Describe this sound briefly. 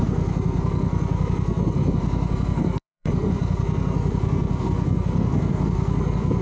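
Motorcycle engine running steadily with an even, fast firing pulse.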